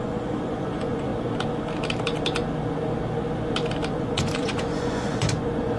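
Computer keyboard keys tapped in a few irregular, scattered clicks over a steady faint hum.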